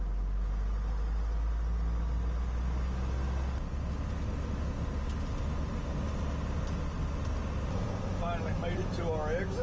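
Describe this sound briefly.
A truck's engine and road noise heard from inside the cab while driving.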